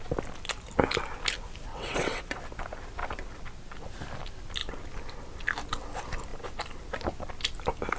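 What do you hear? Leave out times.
Close-miked chewing of rice and curry eaten by hand, with frequent short wet mouth clicks and occasional crunches.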